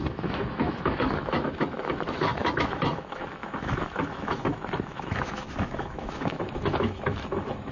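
Loaded hand-pushed wagon rolling over a gravel lot, its wheels crunching and rattling over loose stones, mixed with footsteps on gravel.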